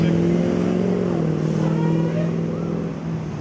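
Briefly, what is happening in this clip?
A motor vehicle's engine running nearby with a low, steady hum.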